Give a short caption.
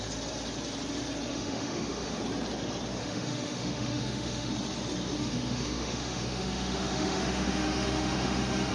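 Outboard motor running, pushing a jon boat heavily loaded with carp, with water rushing along the hull.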